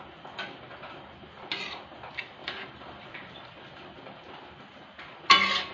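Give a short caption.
Spatula scraping and knocking against a metal wok as stir-fried food is scooped out.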